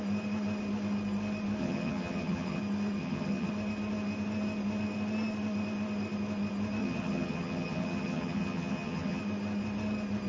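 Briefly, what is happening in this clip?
Electric stand mixer running at a steady speed, its motor giving a constant hum as the whisk beats egg whites and sugar while hot agar syrup is added for zefir.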